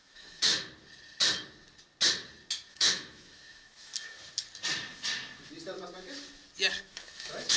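Paintball markers firing: a string of sharp pops, about one a second at first and then more scattered, each with a short echo off bare concrete walls. Faint shouting comes in near the end.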